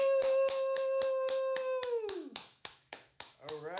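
Hands clapping in a steady rhythm, about four claps a second, under a long held "woo" cheer that falls away about two seconds in; the claps then thin out.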